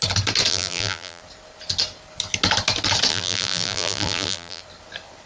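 Typing on a computer keyboard: two runs of quick key clicks with a pause of about a second between them. The typing stops about a second before the end.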